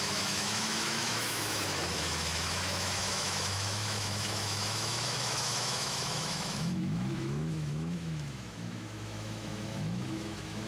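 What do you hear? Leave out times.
Off-road SUV engines running under load as they push through deep muddy water, over a steady rush of churned water and mud.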